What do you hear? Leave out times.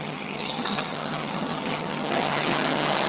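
Large plastic bulk bin being shoved across a concrete garage floor, scraping and grinding as it slides.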